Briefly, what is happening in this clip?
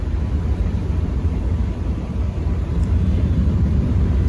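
Star Ferry's engine running with a steady low rumble as the ferry comes in to dock, with water and wind noise over it.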